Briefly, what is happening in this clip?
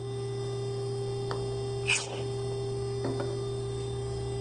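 Flex-arm power tapping machine running a 5/8-11 tap into steel.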